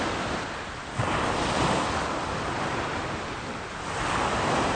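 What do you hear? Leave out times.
Ocean surf.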